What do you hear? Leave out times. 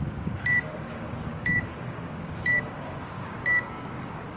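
Workout countdown timer beeping.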